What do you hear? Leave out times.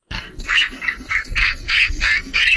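Macaque calling.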